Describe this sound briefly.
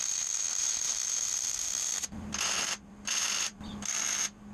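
MIG welder welding steel unistrut channel: the arc crackles steadily in long runs, broken by several short stops between beads.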